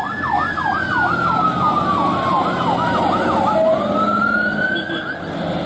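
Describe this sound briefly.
Sirens of two fire engines responding.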